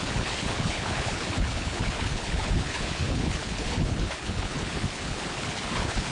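Heavy thunderstorm rain pouring down steadily, with strong wind gusts buffeting the microphone.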